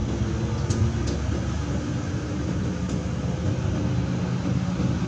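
An engine running out of sight, a low steady hum whose pitch wavers slightly, with a few faint high ticks.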